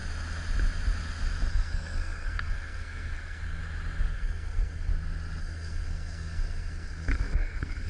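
Outboard motor running steadily as a small boat travels at speed over the water, with wind on the microphone.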